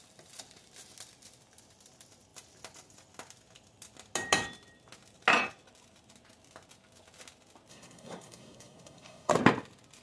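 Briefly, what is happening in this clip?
Pots and utensils being handled at the stove: a glass lid put on a stainless steel stockpot, a metal ladle laid on a wooden cutting board and a plate set down, heard as about ten separate clanks and knocks with pauses between them.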